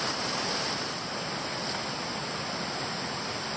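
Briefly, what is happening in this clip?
Stream water rushing steadily over rocks.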